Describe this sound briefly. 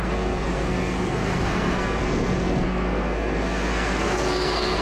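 Tow truck's engine running at a steady speed close by, a constant hum over a low rumble, as it works to winch a crashed box truck free.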